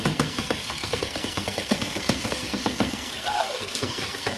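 Indistinct room noise of a household: scattered light clicks and knocks with faint background voices, and a brief high voice falling in pitch a little past halfway.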